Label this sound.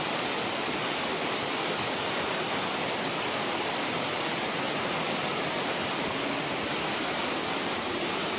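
waterfall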